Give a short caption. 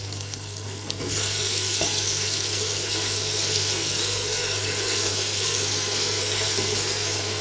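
Tomato paste sizzling in hot oil in a steel pressure cooker as it is stirred in with a wooden spatula.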